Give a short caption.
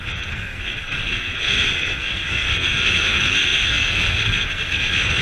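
Steady riding noise from a mountain bike rolling along a dirt track: wind on the handlebar camera's microphone, with the tyres rumbling over the ground.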